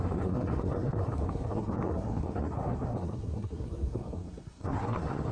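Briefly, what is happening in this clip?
Wind buffeting the phone's microphone.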